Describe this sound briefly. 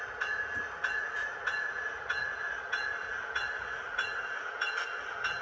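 A model diesel locomotive's sound decoder.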